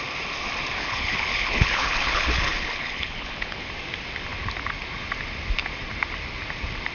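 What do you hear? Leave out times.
Shallow rocky creek rapids rushing steadily over rocks.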